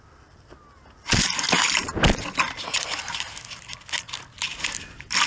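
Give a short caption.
Pine needles and twigs crackling and scraping against a small FPV quadcopter and its onboard camera as it drops out of a pine tree, with no motor sound.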